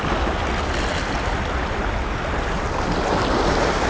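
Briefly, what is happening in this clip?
Sea water washing against a rocky shore, steady throughout, with wind rumbling on the microphone.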